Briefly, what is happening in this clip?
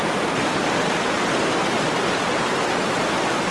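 Steady rushing blizzard wind, an even noise without distinct gusts.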